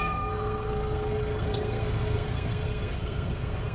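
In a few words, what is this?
bell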